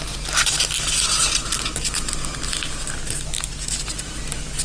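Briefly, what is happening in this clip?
Origami paper rustling and crinkling as it is folded by hand, with short scratchy strokes as fingers press the creases flat.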